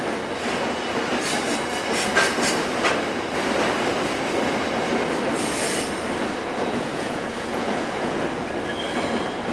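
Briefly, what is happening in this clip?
Wagons of a long intermodal freight train rolling past on steel rails: a steady rumble of wheels with brief high wheel squeals.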